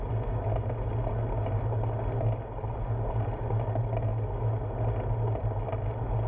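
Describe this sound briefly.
Bicycle rolling on asphalt, heard through a handlebar-mounted GoPro Hero 4: a steady, loud noise of tyre and road vibration carried up through the handlebar mount.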